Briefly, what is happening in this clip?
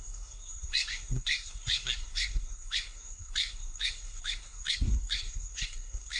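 Rusty-backed spinetail (Cranioleuca vulpina) singing.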